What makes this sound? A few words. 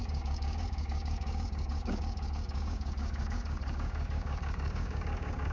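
diesel engine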